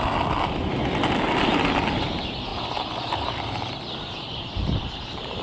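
Skate wheels rolling over rough asphalt: a steady rumble with wind and handling noise on the microphone, and a single thump about four and a half seconds in.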